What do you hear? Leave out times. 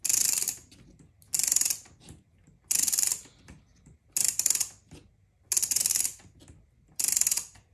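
3D-printed plastic gear-train pendulum wall clock being wound by hand.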